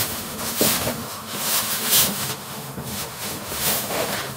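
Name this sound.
footsteps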